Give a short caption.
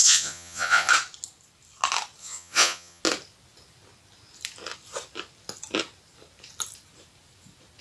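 Hard edible chalk crunching as it is bitten off and chewed.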